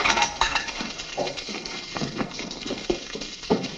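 Lengths of metal pipe clanking together and hurried footsteps on wooden stairs: an irregular run of knocks and clatters.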